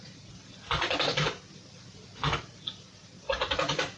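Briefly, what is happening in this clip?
Keystrokes on a computer keyboard, typed in short runs with brief pauses between them.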